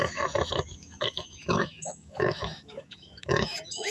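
A sow and her newborn piglets grunting at the teats while the piglets suckle: short grunts in quick, irregular succession, some with higher squeaky edges.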